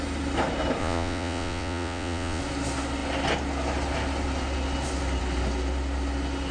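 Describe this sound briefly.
Heavy diesel engines of a Doosan DX300LCA hydraulic excavator and Hino dump trucks running steadily.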